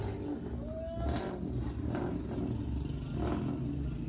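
Suzuki Wagon R's small three-cylinder petrol engine revving and pulling away on an open pipe, its resonator and rear silencer removed: a loud, raw exhaust rumble with several sharp swells as the throttle is blipped.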